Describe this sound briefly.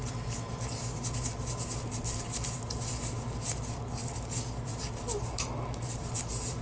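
Teflon thread-seal tape being pulled off its roll and wound around the threads of a tub spout pipe extension: faint crinkling and scratching.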